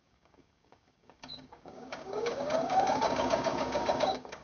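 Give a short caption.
Electric sewing machine stitching a seam in one short run.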